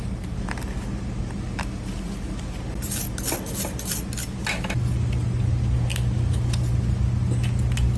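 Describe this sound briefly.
Scraping, rubbing and light clinking as old paint is worked off metal lock hardware, in short scratchy passages with scattered sharp clicks, over a steady low hum that steps up and down in level a few times.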